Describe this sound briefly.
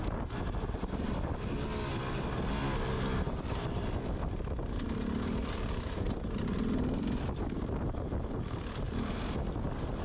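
Enduro dirt bike engine running at low speed as the bike is ridden over rough ground, with frequent knocks and rattles and wind on the microphone.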